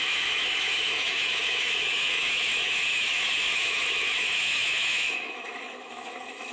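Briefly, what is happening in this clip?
SpaceX Falcon 9 first-stage booster's rocket engine firing loud and steady during its landing burn.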